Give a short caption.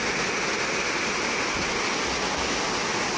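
Waterfall rushing steadily, heard some way off.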